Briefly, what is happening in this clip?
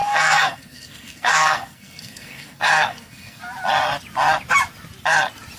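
Domestic geese honking, about eight loud, short honks at irregular intervals.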